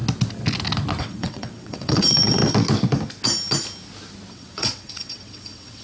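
Beyblade spinning tops clashing and clattering against each other and the stadium rim, with a loud rattling burst and a brief metallic ring about two seconds in, followed by a few separate sharp clicks as the battle ends.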